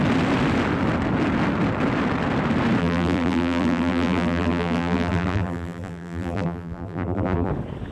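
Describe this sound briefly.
Wind rushing over the microphone of a camera carried by a skier moving downhill, mixed with the hiss and scrape of skis on snow through the turns.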